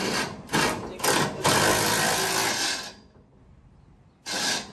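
Power impact wrench run in several short bursts, then one longer burst of about a second and a half, and one more short burst near the end. The socket is not grabbing because it doesn't fit the bolt.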